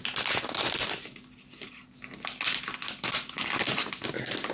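Plastic sweets bag crinkling as it is handled, then quiet for about a second, then crinkling and tearing as the bag is pulled open.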